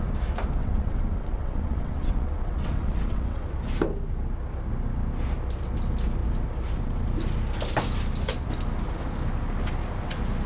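Footsteps on concrete stairs and the clink of a heavy metal chain being handled, a few sharp knocks and clicks, with a cluster near the end. Underneath runs a steady low rumble of background noise on the camera microphone.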